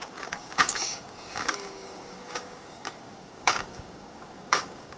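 A cardboard box of colouring supplies handled by hand on a tiled floor: sharp, irregular clicks and knocks, about seven in five seconds.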